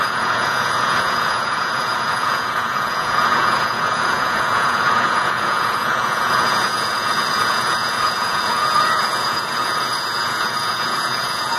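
Bench grinder running steadily while a thin steel rod is held against the grinding wheel, grinding its tip to a needle point.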